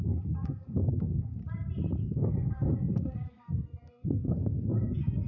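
Speech with a heavy low rumble under it, with a short break about three and a half seconds in.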